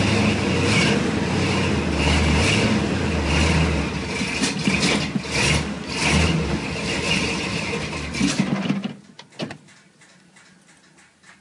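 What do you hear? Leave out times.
Cold-started 350 V8 of a 1986 Chevy K5 Blazer running roughly and sputtering, with uneven surges. It is choking on water-contaminated gas and a partly plugged Quadrajet carburetor.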